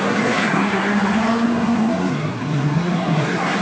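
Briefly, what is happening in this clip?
Street stock racing sedans' engines lapping a dirt speedway oval. Several cars can be heard at once, their engine notes rising and falling again and again as they come off and back onto the throttle.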